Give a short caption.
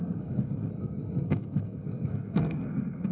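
Staged thunder-and-earthquake effect.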